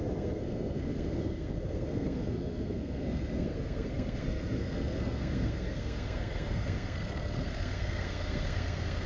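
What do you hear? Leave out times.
Motorcycle riding with heavy wind noise on the helmet-mounted microphone.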